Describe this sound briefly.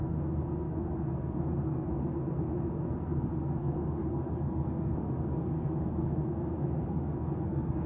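Steady drone inside an airliner cabin in flight: engine and airflow noise with a constant low hum and a thin steady whine, unchanging throughout.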